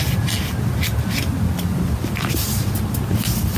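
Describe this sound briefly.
Paper being folded and creased by hand against a plastic board.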